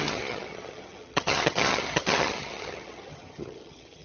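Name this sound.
fireworks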